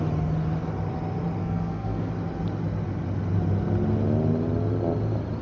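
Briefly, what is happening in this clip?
Motorcycle engine running under way, with wind and road noise.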